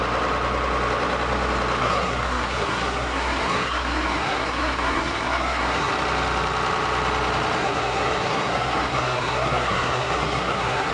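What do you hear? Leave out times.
1986 Ford Cargo 7000 grain truck's engine idling steadily.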